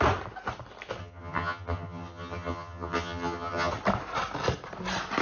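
Cardboard box and plastic packaging being handled and pulled open: irregular clicks, crinkles and scrapes, with one sharp snap about a quarter second in.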